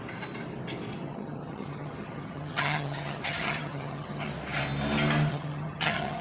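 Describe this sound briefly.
Light-gauge steel profiles clanking as they are handled and stood up as a ladder frame.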